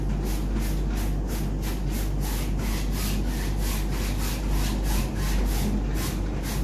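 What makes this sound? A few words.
paintbrush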